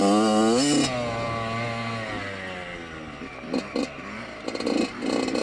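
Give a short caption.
Yamaha YZ85 two-stroke engine being ridden hard, its revs surging up and falling back again and again as it is worked through the gears, with wind noise on the onboard camera.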